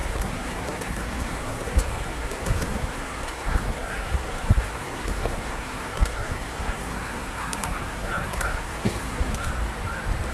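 Computer keyboard typing: scattered keystroke clicks in short spells over a low room hum.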